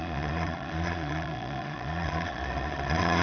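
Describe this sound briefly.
Boat engine running steadily with a rushing wash of water and wind.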